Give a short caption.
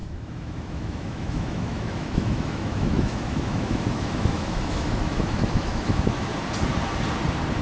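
Diesel locomotive hauling passenger coaches through a station: a steady low engine rumble with occasional faint clicks.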